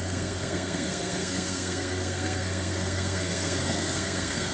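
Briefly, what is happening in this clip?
Kubota DC-70 Plus rice combine harvester's diesel engine running steadily as the machine harvests, a low even hum with a rushing mechanical haze above it, growing louder as it comes closer.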